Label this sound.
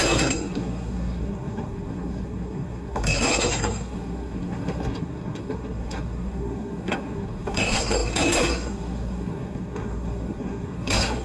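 hydraulic breaker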